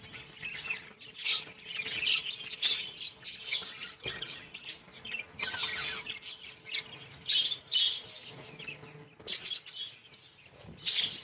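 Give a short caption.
A flock of budgerigars chirping and chattering.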